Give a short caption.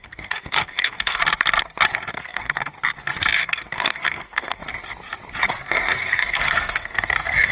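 Crabs' legs and shells clicking and scraping against an underwater camera housing and the wire mesh of a crab trap: dense, irregular ticks and knocks.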